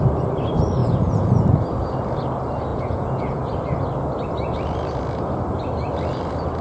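Small birds chirping and twittering, many short faint calls scattered throughout, over a steady low rumble of background noise.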